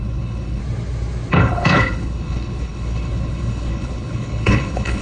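Kitchen dishes being handled: two quick knocks about one and a half seconds in, and another sharp knock near the end, over a steady low hum.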